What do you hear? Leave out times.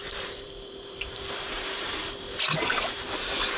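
Water in an ice-fishing hole sloshing and splashing as a panfish is let go back into it.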